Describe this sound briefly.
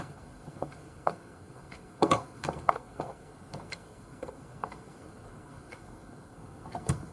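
Kitchen knife cutting shimeji mushrooms on a cutting board: irregular sharp taps of the blade on the board, some louder than others.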